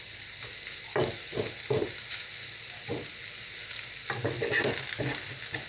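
Potato strips and egg sizzling steadily in a frying pan, with a spatula scraping and knocking against the pan several times.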